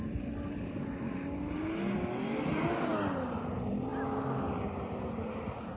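A motor vehicle engine passes close by. Its pitch and loudness rise to a peak about three seconds in, then fall away as it moves off.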